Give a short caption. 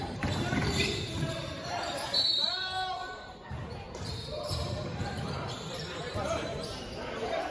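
Basketball game sounds in a large gym: the ball bouncing on the hardwood court and players shouting and calling out. Everything echoes in the hall.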